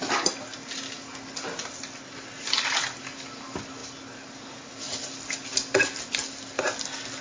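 A gloved hand mixing ground pork in a stainless steel bowl, with quick knocks and scrapes against the metal from about four and a half seconds in. Before that there are only a few light clicks. A steady low hum sits underneath throughout.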